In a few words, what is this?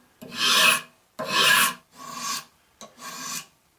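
hand file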